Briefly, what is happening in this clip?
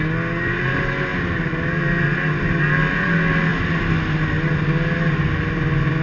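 Snowmobile engine running steadily along a trail, its pitch rising and falling gently with the throttle.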